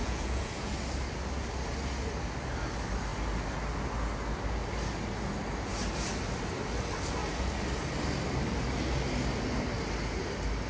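Urban street noise: a steady wash of road traffic with a heavy low rumble.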